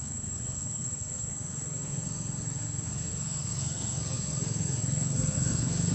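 A steady low engine drone that grows louder about four seconds in, with a thin high whine over it.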